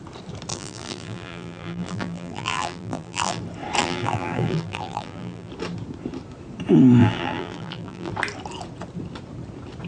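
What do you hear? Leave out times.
Close-miked biting and chewing of a deep-fried corned beef egg roll, its crisp wrapper crackling and crunching between the teeth.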